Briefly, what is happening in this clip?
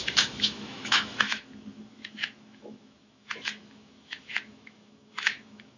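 A towel rubbing and squeezing damp hair.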